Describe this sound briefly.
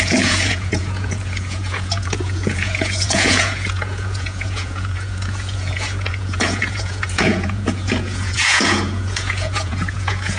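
Hands kneading bread dough in a stainless-steel bowl: irregular squelches, slaps and scrapes.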